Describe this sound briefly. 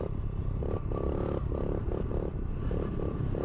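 Honda CRF70 pit bike's small single-cylinder four-stroke engine revving in short, repeated bursts as the throttle is blipped on and off during a wheelie, over a steady low rumble of wind and road noise on the mic.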